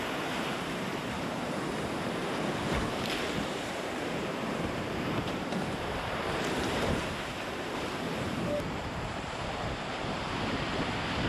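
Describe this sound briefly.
Fast whitewater rapids rushing and churning close around a kayak: a steady, loud wash of water noise, with a few brief splashes.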